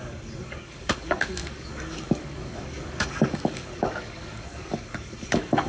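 Knife cutting raw pumpkin wedges on a metal tray: irregular sharp clicks and knocks as the blade goes through the firm flesh and meets the tray, with a spoon scraping out seeds and strings.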